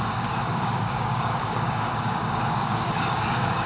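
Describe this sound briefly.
Claas Lexion 480 combine harvester running steadily at work, harvesting and unloading grain, with a Ford New Holland 8970 tractor pulling a chaser bin alongside: a constant heavy drone of engines and threshing machinery.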